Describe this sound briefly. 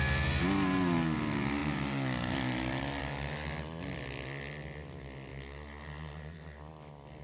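Dirt bike engines revving with wavering pitch and pulling away, each one fading off: two in turn.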